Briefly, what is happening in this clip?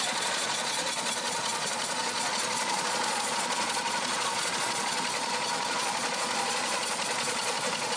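Third-scale Case steam traction engine running under way with a fast, even rhythm of exhaust beats. Its governor can be heard lifting and carrying the load as the engine drives.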